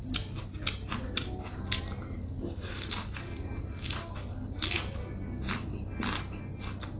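Close-up eating sounds: biting and chewing a lettuce-and-herb wrap of crispy bánh chao (Khmer rice-flour crepe), giving a series of sharp, irregularly spaced crunches.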